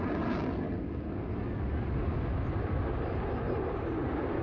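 Distant Aermacchi MB-339 jet aircraft passing in a display, its engine hiss fading about half a second in and leaving a steady low rumble.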